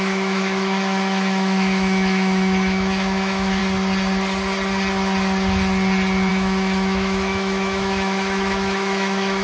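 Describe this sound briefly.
Electric orbital sander running at a steady speed, sanding paint and rust off a steel lawn mower deck: a constant, even-pitched hum with a gritty rasp from the pad on the metal.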